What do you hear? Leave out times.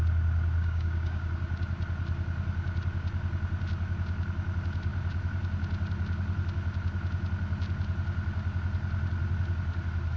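Robin DR400 light aircraft's piston engine and propeller heard from inside the cabin, running at low power while taxiing.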